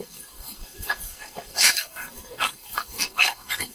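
Cloth wiping a whiteboard: short, irregular rubbing strokes, with one louder, sharper stroke a little under two seconds in.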